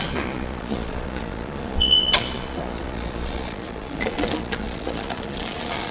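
Torque tool working on the engine's bolts: sharp clicks, with a short high beep about two seconds in and a few smaller clicks around four seconds in, over a low hum.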